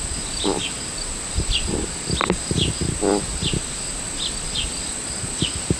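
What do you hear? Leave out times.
Outdoor summer ambience.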